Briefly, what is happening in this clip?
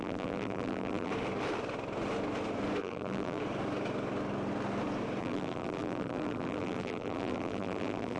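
The 12 hp single-cylinder Bolens lawn tractor engine running steadily under load as the tractor pushes through dense brush.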